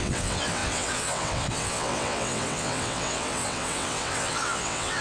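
Large flock of birds chattering in a tree, many small overlapping calls, over steady wind noise, with two low thumps of wind on the microphone about half a second and one and a half seconds in.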